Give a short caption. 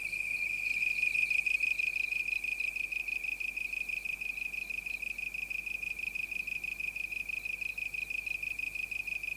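Cricket chirping.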